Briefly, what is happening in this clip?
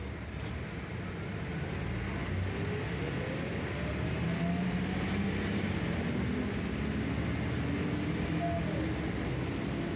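Inside a 1993 Sanos S215 city bus under way: its MAN D2866UH six-cylinder diesel and ZF Ecomat 4HP500 automatic gearbox running with a steady low rumble.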